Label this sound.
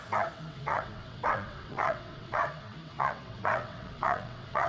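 dog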